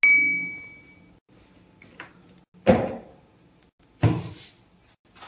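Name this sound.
knocks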